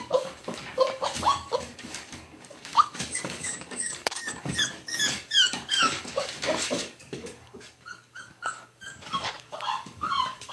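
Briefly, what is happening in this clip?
A litter of puppies playing.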